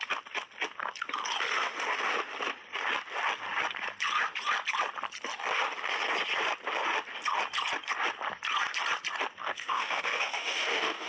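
A roll of crunchy ice coated in passionfruit pulp being bitten and chewed close to the microphone: a dense, continuous run of sharp crunches and crackles.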